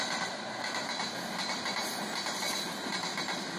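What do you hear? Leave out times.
Loaded covered hopper cars of a frac sand freight train rolling past. The steady rumble of the wheels is broken by regular clusters of clickety-clack as each set of wheels crosses the rail joints.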